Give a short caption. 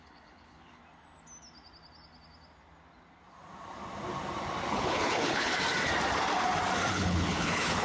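Diesel multiple unit's underfloor engine drone, a steady low hum fading as the train pulls away.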